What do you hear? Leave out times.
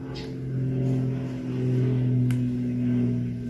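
A single sharp snip of scissors through washi tape.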